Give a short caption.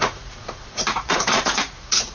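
Irregular sharp clicks and clacks of screwdrivers and small hand tools being handled and put away.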